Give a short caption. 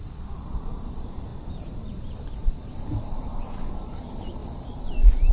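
Summer field ambience.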